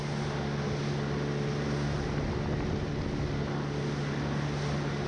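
Motorboat engine running steadily under way, a constant low hum with a steady hiss of rushing water and wind over it.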